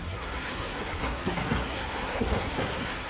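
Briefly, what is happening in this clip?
Water splashing and sloshing as people swim in a pond, with low thumps close to the microphone.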